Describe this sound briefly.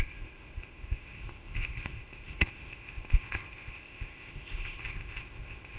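Whyte 801 hardtail mountain bike ridden over a rough dirt path: tyres rolling over the ground and the bike rattling under a shifting low rumble, with sharp knocks over bumps.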